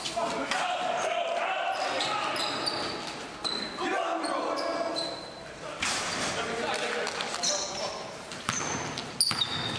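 Basketball being played in a large, echoing gym: indistinct shouting from players and onlookers, the ball bouncing on the court, and short high-pitched sneaker squeaks on the floor.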